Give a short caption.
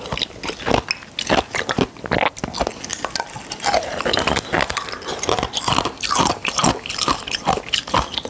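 Close-miked chewing of clear ice spheres: dense, rapid cracking crunches as the ice breaks between the teeth.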